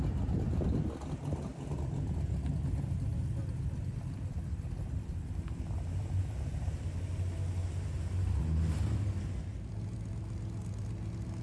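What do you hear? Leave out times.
Classic cars and hot rods rolling past one after another at low speed, engines running at a low idle-like pace.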